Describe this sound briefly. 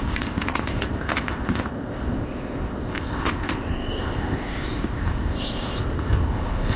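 Scattered sharp clicks and a brief rustle.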